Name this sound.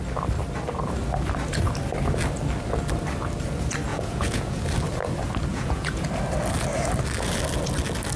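eating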